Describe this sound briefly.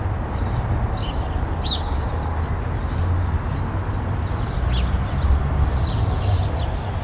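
Small birds chirping in short, scattered calls over a deep outdoor rumble.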